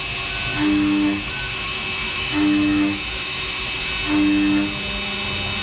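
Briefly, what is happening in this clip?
A CNC lathe running with its door cracked open.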